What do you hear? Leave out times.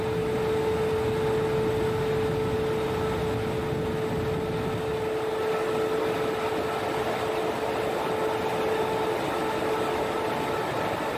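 Rollover car wash's TURBO DRY blower dryer running over a car: a loud, steady rush of air with a steady whine.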